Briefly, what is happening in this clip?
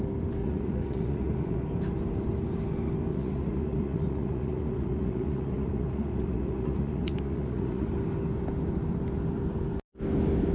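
Steady low machinery drone with one constant humming tone and no change in pitch, with a few faint clicks.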